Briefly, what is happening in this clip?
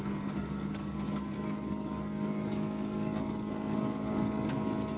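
VW Polo 1.4 16V four-cylinder rally engine, heard from inside the cabin, pulling hard at high revs in one gear.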